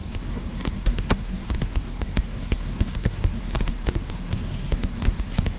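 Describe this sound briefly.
Steady low electrical hum with irregular crackles and clicks through it.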